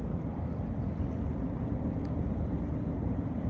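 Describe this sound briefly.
Steady low rumbling noise over open water, with no clear engine note or voice.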